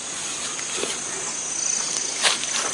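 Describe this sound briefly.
Insects in the undergrowth keep up a steady high-pitched drone.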